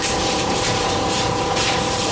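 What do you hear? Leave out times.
Golden retriever chewing and nosing a cup on a tile floor: a long run of small crinkling, scraping and ticking sounds, with one sharper click late on.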